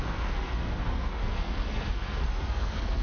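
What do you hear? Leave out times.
Jet engine noise at an airport runway: a Boeing 747's four engines at takeoff thrust.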